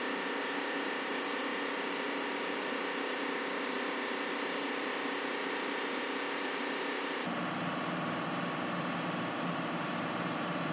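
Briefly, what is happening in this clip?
Steady machinery drone of a ship's engine room, thick with steady tones from running machinery.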